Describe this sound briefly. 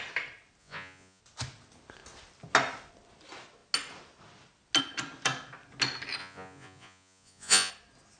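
Metal clinks, knocks and clunks from handling a woodturning lathe's four-jaw chuck and tools while a wooden blank's tenon is set into the chuck jaws.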